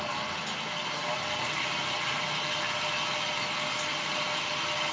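Electric stand mixer running steadily at low to medium speed, its whisk beating egg whites in a stainless steel bowl at the start of a meringue, before the whites turn frothy.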